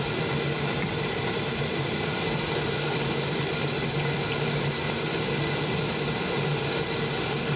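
A fan motor running with a steady whirring hum and a constant low tone.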